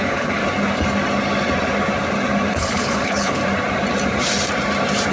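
Steady low hum of a kitchen appliance, with a few faint clicks and soft rustles as an oven mitt handles the lid of a covered roasting pan.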